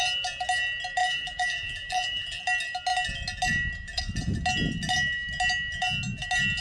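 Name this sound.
cowbell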